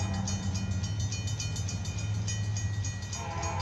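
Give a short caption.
Air horn of an approaching CSX SD70M diesel locomotive.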